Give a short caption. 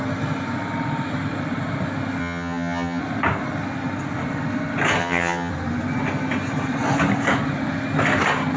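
Sany SY215C hydraulic excavator's diesel engine running steadily under load as it digs, with repeated sharp metal clanks and knocks from the bucket and boom working, several coming in quick clusters.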